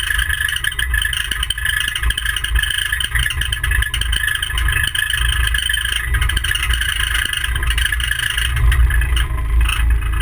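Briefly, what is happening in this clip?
A vehicle engine running with a heavy low rumble, heard from a camera mounted on the vehicle.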